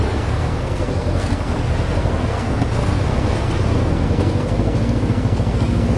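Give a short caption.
Wind buffeting an action camera's microphone that has no windscreen, giving a heavy rumbling roar with a vehicle engine running underneath.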